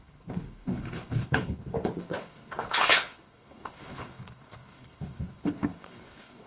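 Irregular soft knocks and thumps with rustling, and one louder rustling hiss about halfway through, followed by a few scattered clicks.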